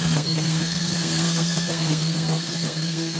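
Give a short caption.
String trimmer running steadily as its line cuts through long, wet grass.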